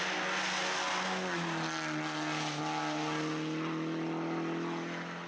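Seat Leon race car's engine running hard through a hairpin, loud and close. Its note steps down once about a second in, then holds steady.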